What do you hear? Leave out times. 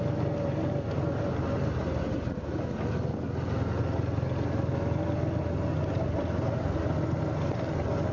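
John Deere Gator utility vehicle running steadily while driving, its engine drone under a high whine that wavers slightly with speed.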